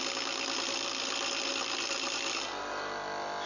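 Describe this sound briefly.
Light metal clinks and handling noises.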